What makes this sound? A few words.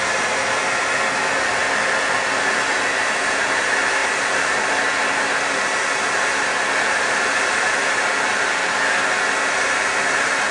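hair dryer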